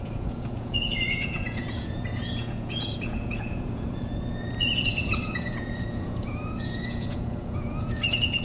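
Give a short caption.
Birds calling: many short, high, falling whistled chirps in quick runs, over a steady low hum.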